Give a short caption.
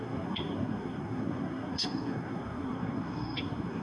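Male red-winged blackbird calling.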